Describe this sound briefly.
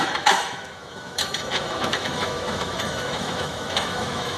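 Metal clicks and taps of a through-bolt being handled and started by hand into an engine mount bracket.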